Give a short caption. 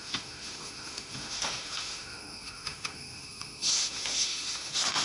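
Sheets of drawing paper rustling as they are handled and laid flat by hand, in irregular crackles.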